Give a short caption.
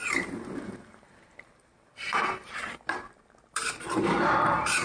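Flat metal spatula stirring and scraping through watery fish curry in a metal kadhai, in several short bursts with brief pauses between them.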